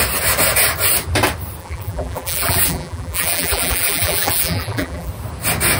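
Compressed charcoal stick scraping across newsprint in short, faint shading strokes, broken by brief pauses. A soft knock a little under three seconds in.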